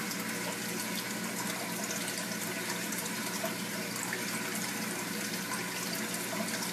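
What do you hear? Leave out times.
Reef aquarium water circulating steadily, with a trickle of falling water over a low, steady pump hum.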